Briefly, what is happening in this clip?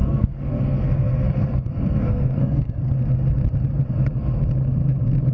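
Steady loud wind rush over a bicycle-mounted action camera's microphone while riding at race speed, with a few brief knocks from the bike and road.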